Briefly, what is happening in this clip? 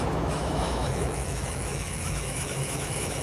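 Boat engine running slowly.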